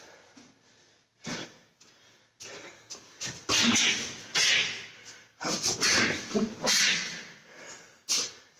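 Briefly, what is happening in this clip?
A karateka's short, sharp, hissing exhalations and grunts in quick clusters, breathing out with each strike while shadowing combinations.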